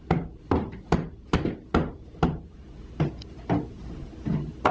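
Hammer striking nails into wood framing in a quick run of about a dozen blows, two to three a second, with a brief pause about three seconds in.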